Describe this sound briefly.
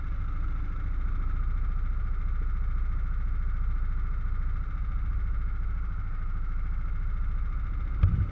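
Racing kart engine idling steadily with the kart standing still.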